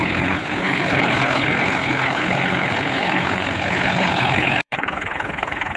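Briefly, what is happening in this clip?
Mahindra 595 DI tractor's diesel engine running steadily under load as it drives an 8-foot rotavator tilling soil.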